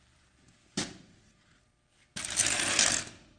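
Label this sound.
wooden crate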